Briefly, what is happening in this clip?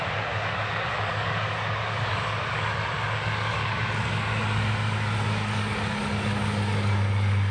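Bombardier Dash 8 Q400 turboprop at takeoff power: a loud, steady low drone from its six-bladed propellers that grows louder as it passes.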